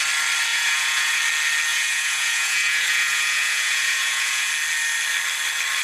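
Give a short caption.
Milling machine running an end mill through the side of a steel box-section tube: a steady high whine of spindle and cutter.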